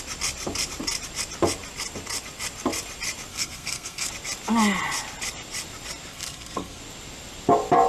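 Fatwood being rasped in a hand nutmeg grinder to make fine Maya dust for fire starting: faint, repeated scraping strokes. A short voice-like sound comes near the end.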